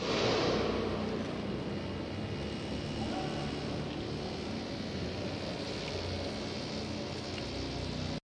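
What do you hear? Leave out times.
Construction-site noise: a steady, loud rushing sound like running machinery.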